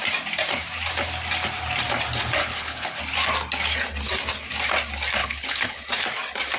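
Wire whisk stirring thick cake batter in a stainless steel bowl, with rapid, irregular clicks and scrapes of the wires against the metal. The flour is being mixed into creamed butter, sugar and eggs.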